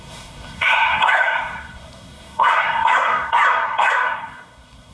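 Rhodesian ridgeback puppy barking at an older dog that holds a rawhide: high-pitched demand barks begging for the chew. Six sharp barks, two about a second in, then four in quick succession a little later.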